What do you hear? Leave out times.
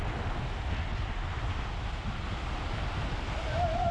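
Sea surf breaking and washing up the beach in a steady rush, with wind buffeting the microphone in a low rumble.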